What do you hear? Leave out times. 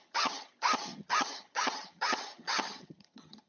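A&K M4 airsoft electric gun (AEG) firing.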